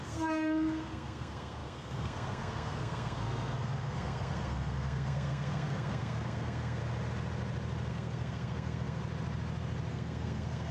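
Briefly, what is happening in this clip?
Diesel railcar departing.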